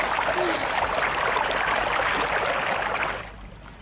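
Water splashing and sloshing steadily as a small figure swims through a pond, with a short chirp-like tone under a second in. The water sound stops about three and a half seconds in, leaving faint high chirps.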